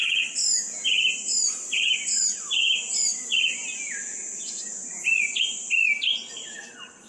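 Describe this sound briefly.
Small songbirds chirping and singing in quick repeated notes, with a high, steady buzz behind them for much of the time.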